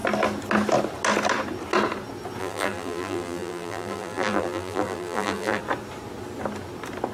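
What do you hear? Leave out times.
Irregular metallic clicks and clinks of hand tools, pliers and locking forceps, knocking and snapping while a fuel hose and spring hose clamp are worked into place inside a generator frame.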